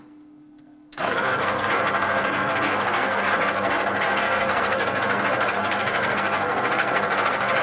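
Metal lathe switched on about half a second in, its motor and spindle then running steadily.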